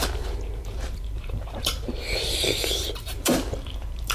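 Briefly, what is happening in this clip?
Close-up mouth sounds of eating saucy seafood boil with the fingers: chewing, wet lip smacks and finger sucking, with several sharp clicks.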